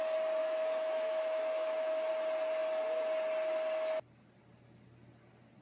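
Loud, steady whir of an electric appliance motor with a strong steady hum running through it. It cuts off abruptly about four seconds in, leaving only a faint low hum.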